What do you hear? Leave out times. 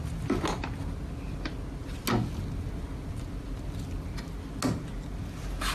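Scattered small clicks and taps of a screwdriver and gloved fingers on a printhead and its plastic carriage as the head is seated and screwed down, about seven in all.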